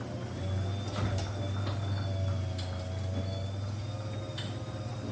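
Garage door opener running a sectional garage door, a steady low hum with a faint high whine and a few light clicks from the door's rollers and hinges, stopping near the end.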